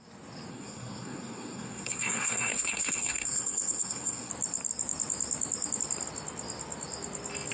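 Crickets chirping: a high, rapidly pulsing trill that starts faint and grows louder about two seconds in.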